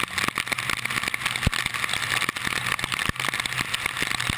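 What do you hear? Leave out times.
Car driving at speed on a rain-soaked road, heard from a camera mounted on its hood: a steady rush of wind, rain and tyre spray over a low engine hum, with many small ticks, typical of raindrops striking the camera housing.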